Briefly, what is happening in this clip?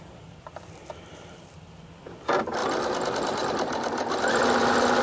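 Brother household sewing machine stitching fabric. A few faint clicks come first.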